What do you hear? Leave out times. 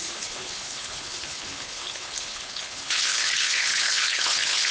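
Hot oil sizzling and crackling in a frying pan as breaded, meat-stuffed Dungan chili peppers shallow-fry.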